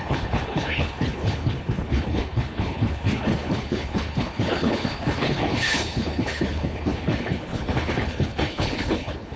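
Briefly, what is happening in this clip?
Jan Shatabdi Express passenger coaches running over the rails.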